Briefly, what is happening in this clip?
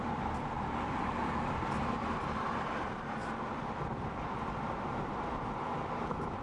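Steady road noise of a car cruising at freeway speed, heard from inside the cabin: a constant rush of tyres, wind and engine with no break.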